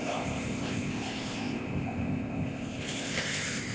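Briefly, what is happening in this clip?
Construction-site din: a steady mechanical hum and hiss from machinery, with a few faint knocks.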